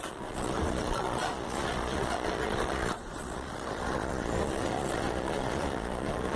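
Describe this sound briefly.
Volkswagen 17-230 OD city bus under way, heard from inside the cabin: a steady, dense rumble of engine and road noise with rattling.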